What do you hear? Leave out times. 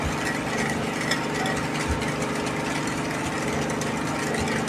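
A wire whisk stirring a thin liquid batter base in a glass bowl, faint, with a few light ticks, to dissolve the sugar. A steady low hum runs underneath.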